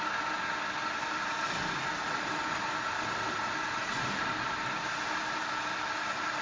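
LM1450C milling machine running with no cutting: a steady mechanical whir from its motor and gearing, with a few held tones over the noise.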